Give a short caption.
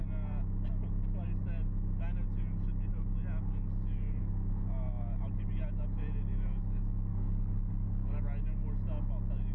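Car engine and road noise heard from inside the cabin while driving: a steady low drone.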